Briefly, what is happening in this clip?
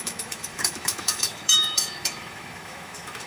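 Metal spatula scraping and clicking against an iron karahi wok as food is stirred.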